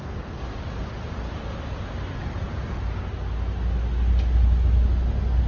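Low vehicle and road rumble, which swells louder about three and a half seconds in.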